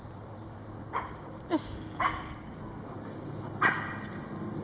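Small dog giving four short, sharp barks, spaced unevenly, the last one the loudest.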